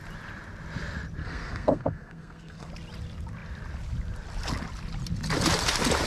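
A hooked musky thrashing at the surface and splashing hard as it is scooped into a landing net beside the boat, starting about five and a half seconds in, over a steady low rumble of wind and water.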